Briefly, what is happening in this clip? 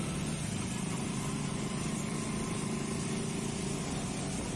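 Small motorcycle engine running while riding in traffic on a wet road, with steady tyre and road noise.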